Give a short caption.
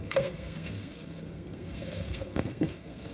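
Metal spoon stirring ghee-roasted cashews and raisins in a glass bowl, clicking and knocking against the glass at irregular moments.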